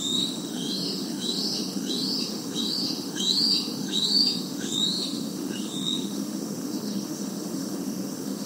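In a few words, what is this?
bird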